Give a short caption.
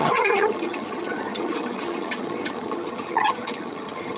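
Short, high cries of a small animal, about six of them.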